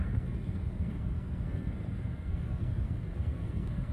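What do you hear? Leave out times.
Steady road noise and wind rushing into the cabin of a moving car, buffeting the phone's microphone.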